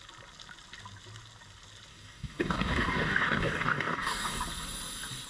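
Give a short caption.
Scuba diver breathing through a regulator underwater: two long bursts of exhaled bubbles gurgling and crackling.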